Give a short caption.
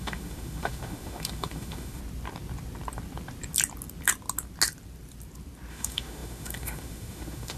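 Close-up chewing and biting of a chewy Korean rice cake (tteok), with many short, sharp wet mouth clicks and smacks scattered through, over a low steady hum.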